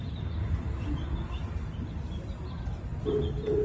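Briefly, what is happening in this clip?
Chickens foraging.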